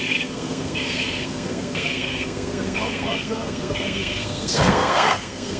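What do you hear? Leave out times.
An EPS panel moulding line runs with a steady machine hum.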